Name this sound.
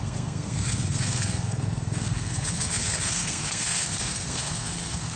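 leaves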